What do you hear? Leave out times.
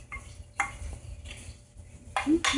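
Wooden spoon scraping and knocking against a metal frying pan as scrambled eggs are pushed off it into a stainless steel pot of spaghetti.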